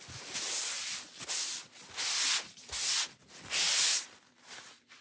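Rubbing strokes of a crumpled white cloth wiping a surface: about five brisk hissing strokes, each around half a second, a little under a second apart.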